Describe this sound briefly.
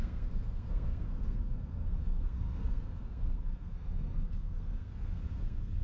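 Steady low rumble of a car driving slowly, engine and tyre noise heard from inside the moving car.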